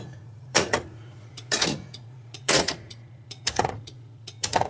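1981 Bally Medusa pinball's drop-target coils pulsed one after another in solenoid test: a short clack about once a second over a steady low hum. Each pulse is too brief to reset the targets, so they only twitch.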